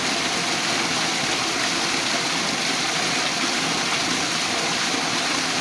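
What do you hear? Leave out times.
Water pouring through a lake's drainage outlet, a steady waterfall-like rush.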